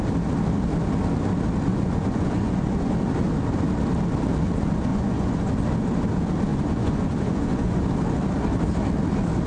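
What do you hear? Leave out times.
Airbus A330 jet engines at takeoff thrust heard from inside the cabin behind the wing: a loud, steady rumble through the takeoff roll, lift-off and initial climb.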